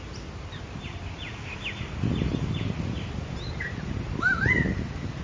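Currawongs calling from the treetops: a run of short downward-slurred notes, then a louder rising, wavering whistle that levels off and holds near the end. A low rumble sits under the calls and grows louder a little before halfway.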